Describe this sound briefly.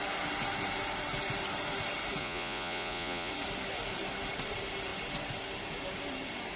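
Vande Bharat electric multiple-unit train moving past, a steady, even rolling noise with a hiss from its coaches.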